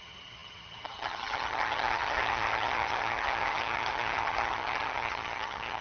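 Audience applauding. The applause starts about a second in, builds and then fades out near the end.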